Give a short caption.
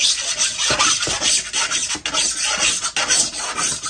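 Flat file rasping back and forth along the steel rails of a chainsaw bar in quick, repeated strokes, deburring the freshly ground rails so the chain rides evenly.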